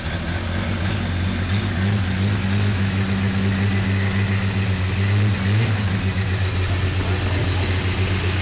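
Holden 161 straight-six engine running at a steady idle, just after catching on a cold start.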